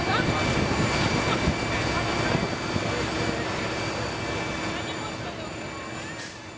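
Steady whine and rumble of a jet aircraft's turbine running, with several high steady tones in it and people's voices faintly over it; it fades out near the end.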